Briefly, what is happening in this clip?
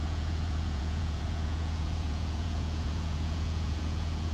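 Light aircraft's engine and propeller droning steadily in flight, heard from inside the cabin, with a strong low hum under a wash of rushing air.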